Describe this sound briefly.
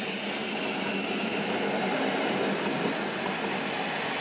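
Rhaetian Railway passenger train, an electric locomotive hauling red coaches, running past on the metre-gauge line: a steady rumble of wheels on rail.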